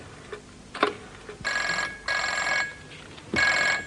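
Desk telephone ringing in a double-ring pattern: two rings close together, then the next ring starting near the end. A single click sounds about a second in.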